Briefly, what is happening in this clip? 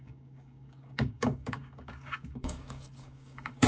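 Plastic food-storage containers and lunchbox trays handled on a countertop: scattered clicks, taps and knocks as clip lids are opened and boxes are picked up and set down, in three busier clusters, over a steady low hum.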